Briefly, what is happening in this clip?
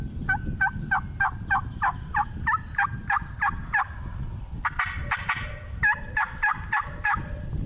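Turkey yelping.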